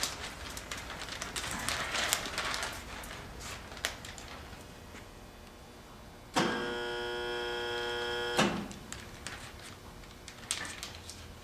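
Thin plastic water-transfer printing film crinkling and crackling as it is handled and laid onto the water of a dip tank. About six and a half seconds in, a steady pitched hum starts suddenly and stops just as suddenly two seconds later.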